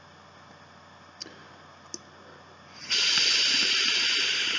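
AB1 Mirage V3 dripping atomizer's dual coils sizzling, with air rushing through its airflow, during a long pull on the vape: a steady hiss of about two seconds that starts about three seconds in and cuts off sharply. Two faint clicks come before it.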